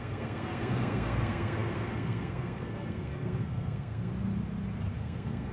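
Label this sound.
switch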